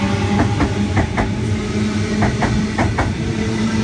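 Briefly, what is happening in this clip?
Sydney Trains Waratah electric train pulling away close by. Its traction motors whine in several tones that rise steadily in pitch as it accelerates, and its wheels click over rail joints in quick uneven groups.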